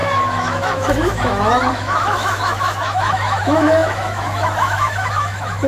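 Snickering and chuckling laughter, several voices overlapping, over a steady low hum.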